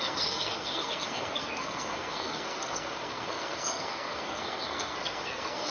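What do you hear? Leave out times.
Small birds chirping and twittering: many short, high chirps scattered throughout over a steady low hiss.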